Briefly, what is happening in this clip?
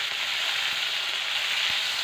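Chopped tomatoes and onions sizzling in hot oil in a steel kadhai, with a steel spatula scraping and knocking against the pan a few times as they are stirred.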